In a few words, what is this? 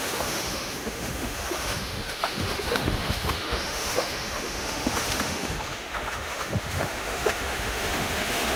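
ocean surf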